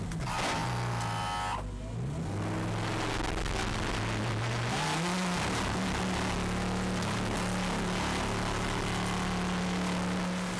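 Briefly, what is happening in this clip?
Audi R8 LMS GT3 race car's V10 engine, heard loud from inside the cockpit, revving up and accelerating.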